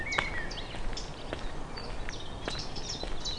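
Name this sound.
footsteps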